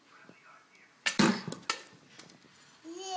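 A toddler's plastic toy bat hitting a ball off a batting tee: one loud smack about a second in, then a lighter knock. Near the end comes a short babbling vocalization from the toddler.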